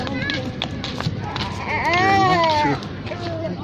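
Voices, with one high voice held for about a second midway, its pitch rising and then falling.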